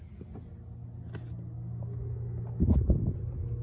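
Low rumbling wind and handling noise on a phone microphone being carried from the truck's cab to its open rear door, over a steady low hum; the rumbling turns much louder in gusts about three quarters of the way through, with a few faint clicks.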